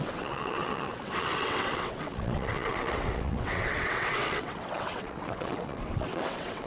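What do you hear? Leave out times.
A surfer paddling a surfboard through whitewater.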